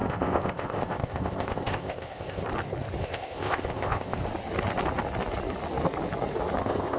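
Wind buffeting a smartphone microphone over the running rumble of a moving double-decker heritage tram, with a few scattered clicks from the tram.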